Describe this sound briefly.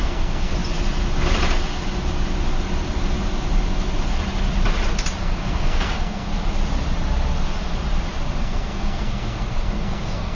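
Cabin noise inside a MAN NL243 CNG city bus under way: a steady low drone from the engine and drivetrain with road rumble, and a few short clicks from the interior along the way.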